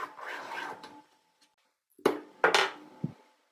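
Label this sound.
hammer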